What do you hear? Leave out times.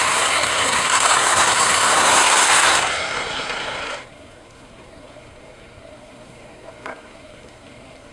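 A car's tyre rolling slowly over objects and crushing them.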